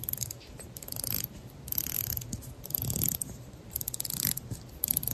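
The rotating dive bezel of a Seiko Uemura diver's watch being turned by hand: faint, very quiet runs of rapid ratchet clicks, in about five short bursts.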